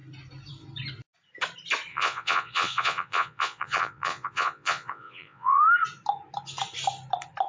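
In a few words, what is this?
kissing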